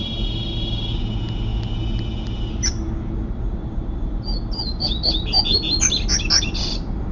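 Double-collared seedeater (coleiro) singing: a buzzy note held for about three seconds, a single sharp click, then after a pause a quick run of sharp twittering notes near the end, the loudest part.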